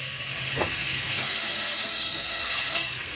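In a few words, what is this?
table saw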